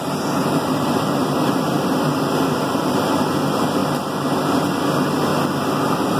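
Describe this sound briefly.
Laser cutter's exhaust and air-assist fans running with a steady rushing noise.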